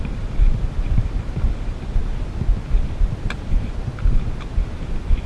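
A hiker's footsteps on a dirt forest trail, with trekking poles planting, heard as uneven low thumps. A sharp click about three and a half seconds in, and smaller ones soon after, fit a pole tip striking rock.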